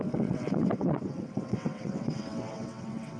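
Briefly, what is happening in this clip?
Engine drone of a large radio-controlled model airplane flying past and climbing away.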